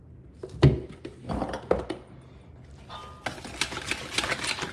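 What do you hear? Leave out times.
Wire whisk beating a mayonnaise dressing in a large stainless steel bowl.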